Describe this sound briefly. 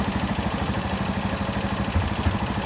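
A small engine idling steadily, with a few sharp metal clicks as the snowblower attachment is handled.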